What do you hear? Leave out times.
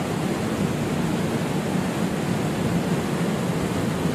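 Waterfall cascading over rocks, heard close up: a steady, loud rush of falling water.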